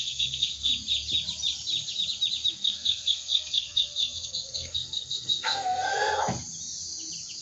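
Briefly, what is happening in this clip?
Chickens clucking.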